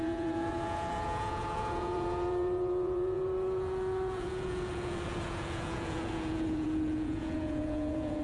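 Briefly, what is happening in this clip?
Motorcycle engine heard onboard at track speed over wind rushing past the microphone.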